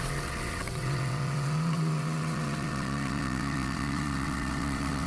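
Inch-and-a-quarter Kennametal HARVI I TE carbide end mill taking a heavy cut in 4140 steel on a 100 HP CNC machine. The spindle and cutter give a loud, steady hum made of several steady tones.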